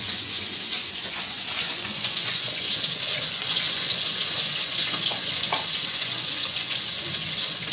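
Meat patties sizzling in a frying pan, a steady high hiss that grows slightly louder, with a few faint clinks of a spoon stirring vermicelli in a steel saucepan.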